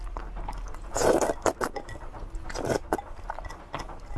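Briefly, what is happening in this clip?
Close-miked slurping of spicy Korean fire noodles.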